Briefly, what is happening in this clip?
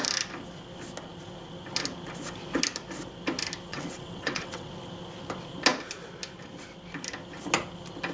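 Hand socket ratchet clicking in quick runs as it drives in the 10 mm bolts holding an under-hood fuse box.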